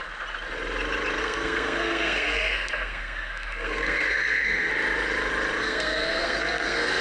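Go-kart engine running hard through the turns, its pitch rising and falling as the kart accelerates and slows. Short bursts of tyre squeal in the corners, the loudest about four seconds in.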